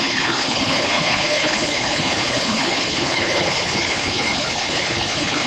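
Modified pulling tractor's engine running flat out under load as it drags the weight-transfer sled, a loud, steady, even sound with no let-up.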